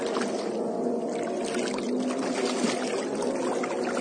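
Shallow seawater sloshing and splashing steadily as someone wades through it.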